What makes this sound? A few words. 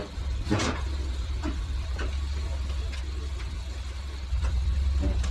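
truck engine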